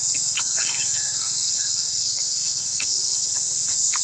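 Steady high-pitched insect chorus, crickets or cicadas, with a few faint clicks of chewing mouth sounds.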